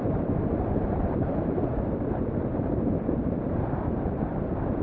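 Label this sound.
wind noise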